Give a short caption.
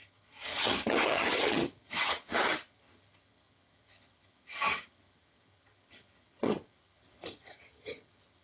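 Pencil scratching across pine battens against a speed square, in short strokes, with rubbing and scraping as the battens and square are shifted on the wooden floor.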